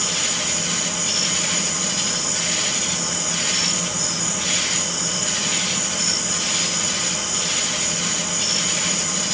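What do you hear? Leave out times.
Chorus of night insects.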